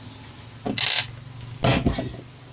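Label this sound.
power drill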